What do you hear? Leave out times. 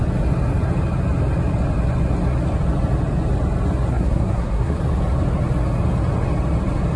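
1996 Ford F350's 7.3 Powerstroke turbo-diesel V8 running steadily at highway speed, heard from inside the cab over road noise.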